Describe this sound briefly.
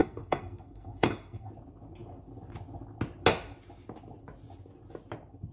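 Wooden rolling pin rolling out roti dough on a glass cutting board: irregular clicks and knocks of wood on glass.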